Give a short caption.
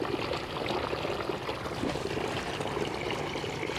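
A stream of water pouring and trickling into a plastic basin of soapy water, with small clicks and splashes as plastic toys are handled and rinsed in it.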